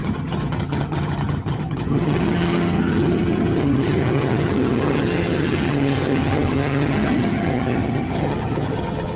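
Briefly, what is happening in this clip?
Drag race car engines accelerating hard down the strip, their pitch repeatedly climbing and dropping. The sound changes abruptly several times, as one run gives way to another.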